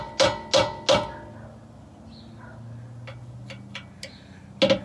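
A pick held against a Jeep's steel frame, struck with a mallet to punch a centre mark for drilling: six sharp metallic taps about three a second, each with a short ring, then a pause and two more taps near the end.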